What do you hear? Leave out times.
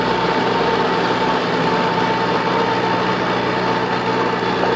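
Falke vertical feed mixer wagon running, its tub mixing hay and silage, with the tractor engine that drives it running steadily. It is an unbroken mechanical hum.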